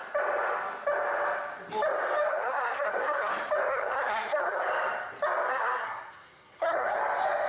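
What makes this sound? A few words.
dog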